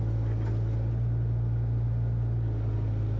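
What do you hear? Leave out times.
Hitachi ZAXIS 75UR excavator's diesel engine running steadily under work, heard from inside the cab, with a few brief scraping noises.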